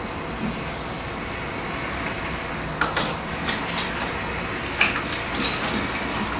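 Light clicks and small knocks of hard plastic parts as a 1/6-scale ED-209 collectible figure is handled and worked on, over a soft rustle; the clicks come mostly in the second half, the sharpest about four and a half seconds in.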